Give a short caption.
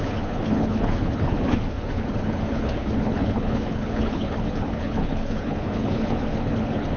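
Steady drone of a Hino RK coach's engine and tyres at highway speed, heard from inside the cabin.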